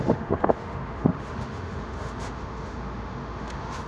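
Steady noise of a car driving slowly: low engine and road rumble heard from inside the cabin, with wind.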